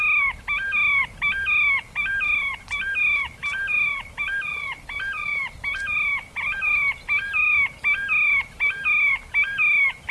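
Terek sandpiper calling: an even series of short whistled notes, about two a second, each sliding down in pitch at its end.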